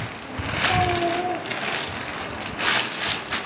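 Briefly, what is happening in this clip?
Thin plastic courier mailer crinkling and rustling irregularly as hands open it and draw out a shirt packed in a clear plastic sleeve.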